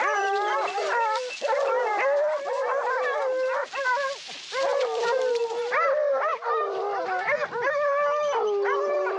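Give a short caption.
A pack of Porcelaine hounds baying, many voices overlapping without a break: the pack in full cry, running a wild boar's trail.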